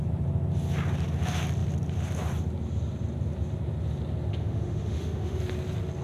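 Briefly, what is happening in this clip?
Steady low engine and road rumble inside a moving coach bus, with a faint whine that slides in pitch as the speed changes.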